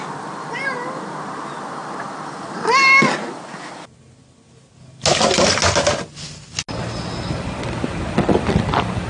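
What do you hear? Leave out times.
Domestic cat meowing.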